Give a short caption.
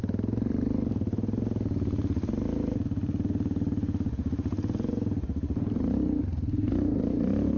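Enduro motorcycle engine running steadily while riding, with some clattering from the bike.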